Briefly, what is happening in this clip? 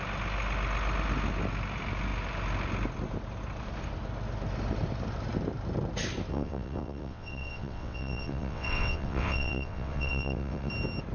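1988 Volvo FE615 truck's 5.5-litre inline-six turbo diesel running as the truck moves.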